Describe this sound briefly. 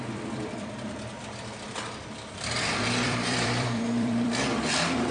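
Chevrolet Opala's engine running as the car manoeuvres.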